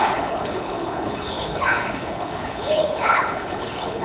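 Children's voices shouting and squealing over a steady background murmur, with two high calls that slide in pitch, about one and a half and three seconds in.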